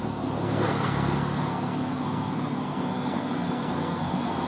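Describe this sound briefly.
Hino container truck's diesel engine running loud as it climbs a steep grade.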